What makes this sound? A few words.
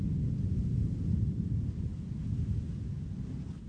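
rumble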